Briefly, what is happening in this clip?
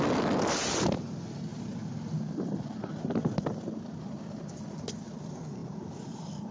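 Cars moving off in traffic.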